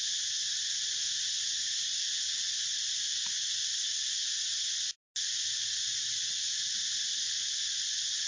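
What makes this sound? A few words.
insects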